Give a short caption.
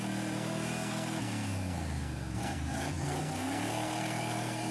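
Ford crew-cab pickup's engine revving hard while its tyres spin in deep mud, the truck bogged down and trying to push through.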